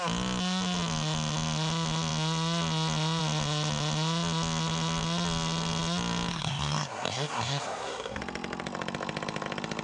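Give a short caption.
Echo two-stroke chainsaw revving up and down.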